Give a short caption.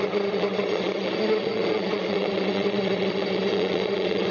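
DJI Flamewheel F450 quadcopter's brushless motors and propellers droning steadily, heard from the camera on board, the pitch wavering slightly as the throttle changes.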